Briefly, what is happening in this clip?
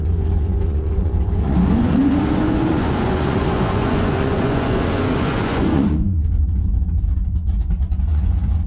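Drag race car's engine, heard from inside the car.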